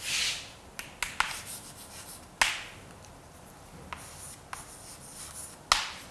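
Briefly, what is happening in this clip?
Chalk writing on a blackboard.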